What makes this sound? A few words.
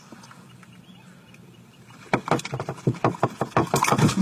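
knocks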